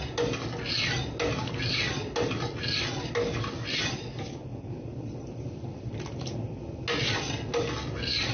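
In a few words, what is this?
spoon in pot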